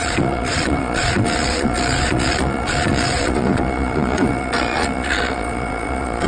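Edible-ink food printer printing: a run of sharp, regular clicks about two a second as the print head works, over a steady hum. The clicking stops about a second before the end while the hum goes on.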